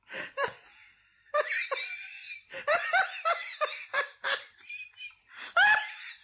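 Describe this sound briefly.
Hearty laughter, coming in repeated bursts of belly laughs and giggles with short breaks between them.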